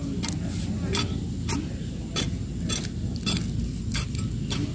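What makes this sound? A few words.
mattock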